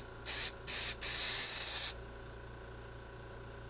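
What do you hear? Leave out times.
Compressed-air blow gun hissing as air is blown through a four-barrel carburetor's jets and passages to check them for clogs.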